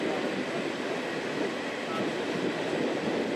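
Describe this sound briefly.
Passenger train heard from on board, running along the track with a steady rumble of wheels on rail.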